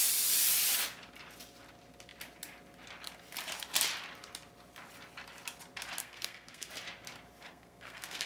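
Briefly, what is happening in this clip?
Clear plastic rhinestone transfer tape being handled: crinkling and rustling of the sheet.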